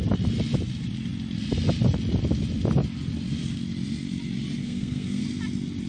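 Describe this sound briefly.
ATV engines running steadily.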